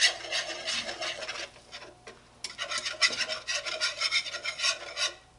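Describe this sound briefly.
A whisk scraping rapidly round a non-stick frying pan, beating mayonnaise, flour and bouillon granules into a thick paste.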